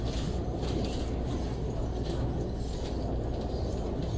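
Steady low rumble of a moving MTR East Rail line electric train, heard from on board: running gear and wheels on the rails, with scattered short clicks.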